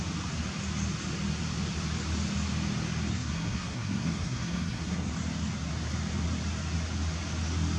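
Steady low engine hum over a constant hiss, with no single event standing out.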